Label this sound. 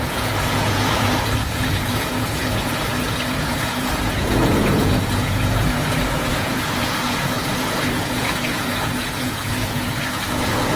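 sea waves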